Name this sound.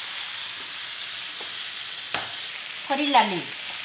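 sizzling food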